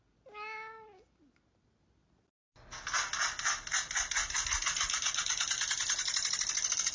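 A cat's single short meow about half a second in. Then, from about two and a half seconds in, a loud, rapid pulsing chatter from a tabby cat that speeds up as it goes.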